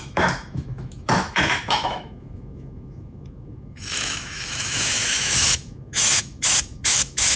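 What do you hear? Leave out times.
Spray bottle wetting a coin and baking-soda powder on a rubber mat.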